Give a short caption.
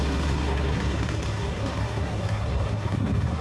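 GMC C7500 medium-duty truck engine idling steadily.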